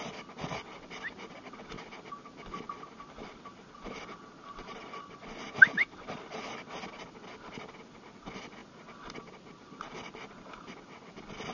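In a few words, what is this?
footsteps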